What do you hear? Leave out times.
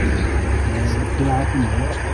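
Indistinct voices talking over a steady low rumble.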